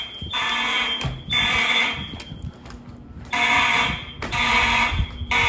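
Mechanical fire alarm horns (Siemens U-HN horn strobes) blaring in the temporal-three evacuation pattern: a group of three buzzing blasts, a pause of about a second and a half, then three more.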